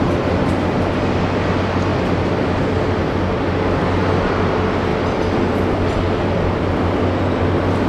frankfurt, entrance to kunsthalle
reverberation, noise to silence
Frankfurt, Germany, 1 September 2011